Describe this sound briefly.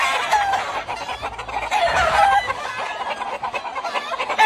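Many gamefowl roosters crowing from their pens, one call after another and often overlapping.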